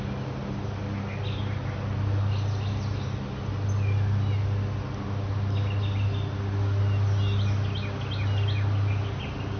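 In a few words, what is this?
birds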